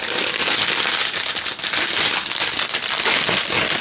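Thin clear plastic bags holding model-kit parts crinkling as they are handled, a dense run of crackles.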